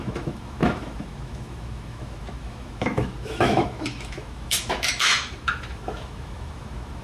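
Cardboard boxes and items knocking against the countertop as groceries are set down, then an aluminium can of sparkling water is cracked open about five seconds in with a few sharp clicks and a short fizz.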